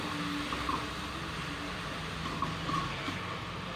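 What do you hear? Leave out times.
Steady rumble and hiss of a stove under an aluminium pan of fish broth coming to the boil. A metal spoon clinks lightly against the pan a few times as broth is ladled over the tilapia.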